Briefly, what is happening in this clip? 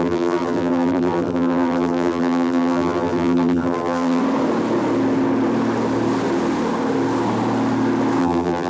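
Boat engine running steadily at cruising speed: a constant low drone with a few steady tones under an even rushing noise.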